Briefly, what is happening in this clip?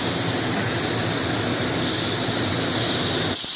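R22 refrigerant hissing out of the refrigeration compressor's service valve, a steady high-pitched hiss from gas escaping past a loose valve core while the core is tightened.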